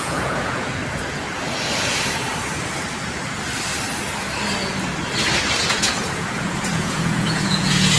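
Cars passing one after another on a multi-lane city road, each pass swelling and fading over a steady traffic hum. A low engine drone joins about halfway through.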